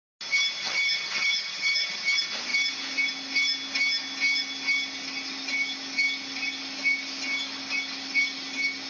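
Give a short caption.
Steel wire hanger PE powder coating machine running.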